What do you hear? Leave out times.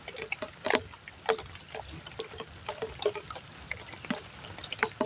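Water lapping and splashing, with many sharp, irregular clicks and knocks.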